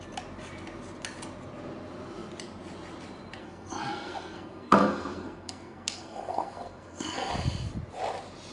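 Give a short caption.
A pencil scraping on a plastered wall as a galvanised steel back box held against it is traced around, with small metallic clicks and knocks as the box and a spirit level are handled.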